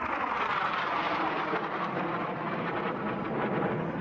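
Mitsubishi T-2 jet trainer's twin Adour turbofans at full power as it passes close overhead and climbs away. The jet noise falls in pitch over the first second or two as it goes by.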